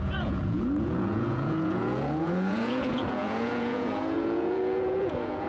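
A LaFerrari V12 hybrid and a Ferrari 488 Pista Spider V8 launching together from a standing start, engines revving hard as they pull away. Their pitch climbs, falls back at each upshift and climbs again.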